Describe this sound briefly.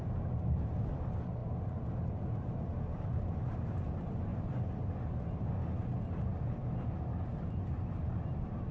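School bus running at highway speed, heard from inside the cabin: a steady low rumble of engine and road noise, with a faint steady whine above it.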